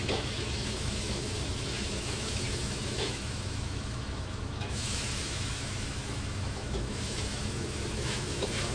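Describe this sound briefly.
Restaurant gas wok range: a steady roar of the burner and exhaust hood.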